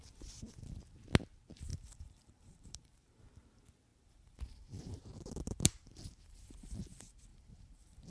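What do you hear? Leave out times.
Close-up handling noise of watch repair on a Rolex 3035 movement's keyless work: low rubbing and rustling of gloved fingers and tools.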